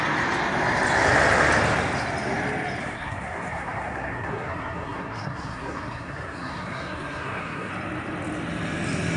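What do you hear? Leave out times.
Mercedes-Benz truck's V8 diesel engine running.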